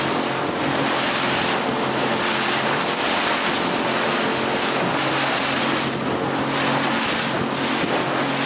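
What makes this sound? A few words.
boat motor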